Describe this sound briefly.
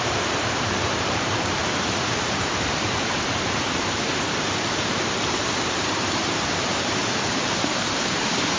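Mingo Falls waterfall pouring.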